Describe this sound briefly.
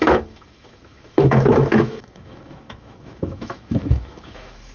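Hollow plastic body of an Airhead composting toilet knocking and thumping against the wooden plinth and cabinetry as it is manoeuvred into place.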